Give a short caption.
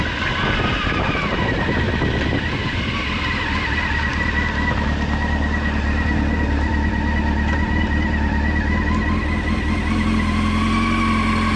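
Honda Hornet 900's inline-four engine on the road, running steadily at low revs.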